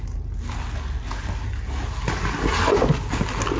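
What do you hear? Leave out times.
Black plastic courier bag crinkling and rustling as it is handled and turned over, with several sharper crackles of the plastic.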